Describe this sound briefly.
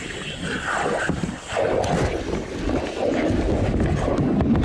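Irregular knocks, thumps and scraping against the rubber tube of an inflatable boat as a netted bluefin tuna is wrestled alongside.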